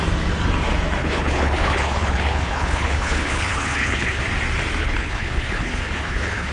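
City street traffic: a steady low rumble of passing vehicles under a continuous wash of tyre and road noise.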